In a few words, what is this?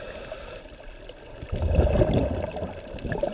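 scuba bubbles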